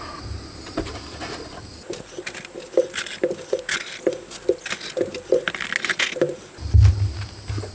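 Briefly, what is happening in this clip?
Sanding discs slid and dropped onto the thin plywood shelves of a small storage cabinet.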